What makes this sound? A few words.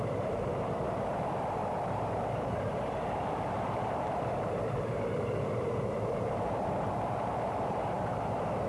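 rumbling noise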